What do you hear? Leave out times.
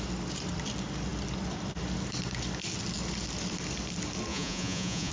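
Mustard seeds and dried red chillies frying in a small pan of mixed ghee and oil, a steady soft sizzle for a tempering.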